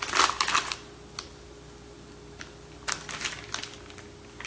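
Plastic packaging of sliced ham crinkling as slices are pulled out, in three short bursts: near the start, a little after three seconds in, and at the end.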